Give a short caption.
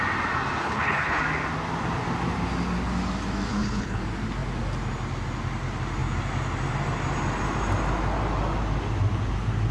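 Car engines running and moving about, their pitch rising and falling several times.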